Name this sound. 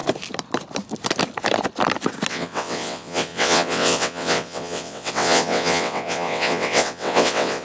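plastic bag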